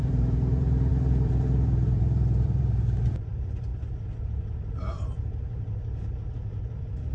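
Semi truck's diesel engine and road noise inside the cab while driving. For the first three seconds the engine's drone is loudest, then it drops suddenly to a lower, steadier rumble.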